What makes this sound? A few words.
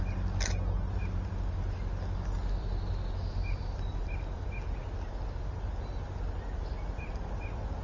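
bird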